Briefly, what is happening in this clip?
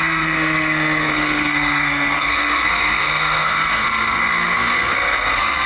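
Triumph Daytona 675 three-cylinder engine under hard riding on track, its revs climbing and falling again and again with sudden drops at gear changes, over a steady rush of wind.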